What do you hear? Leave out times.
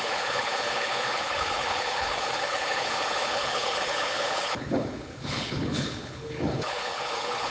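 Su-25 attack jet's turbojet engines running: steady jet noise with a high whine, changing in tone at several cuts.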